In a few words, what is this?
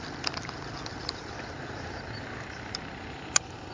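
engine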